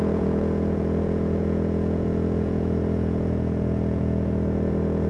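Yamaha MT-07's parallel-twin engine running at a steady, unchanging pitch while the bike cruises along, picked up by a DJI Mic carried in the rider's backpack.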